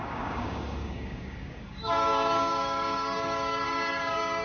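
A car goes by close at hand with a rush of tyre noise, then about two seconds in a locomotive air horn sounds one long blast, a chord of several notes held for nearly three seconds and stopping near the end. A low train rumble runs under it.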